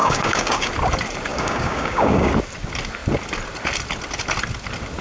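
Mountain bike rattling and clattering down a rocky dirt trail: tyres rolling over stones with many sharp knocks and clicks from the bike. Loudest for the first couple of seconds, then quieter, with scattered knocks.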